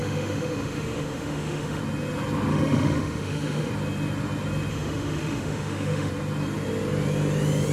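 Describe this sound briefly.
Candy washing machine in its final spin: the motor and drum run with a steady hum and a light whine, with a couple of brief swells along the way.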